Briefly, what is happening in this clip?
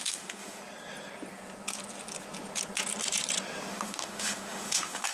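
Loose LEDs with thin metal legs clinking and rattling in a plastic compartment box as fingers rummage through them to pick out red ones.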